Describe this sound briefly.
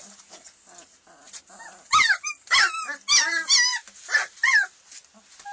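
A litter of German Shepherd puppies whining, yipping and growling.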